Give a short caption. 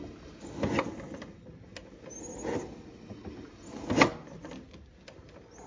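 A sectioned de Havilland Gipsy Major aero engine being turned over slowly by hand with a socket and extension: its internal parts rub and clack.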